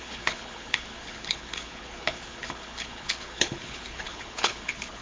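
Small precision screwdriver turning a screw out of a Syma X8C quadcopter's plastic body: sparse, irregular light clicks and ticks, a few of them sharper.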